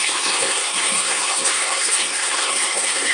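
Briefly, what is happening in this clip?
Water pouring steadily from a plastic jerrycan into a clay water pot, running through a cloth laid over the pot's mouth as a sieve.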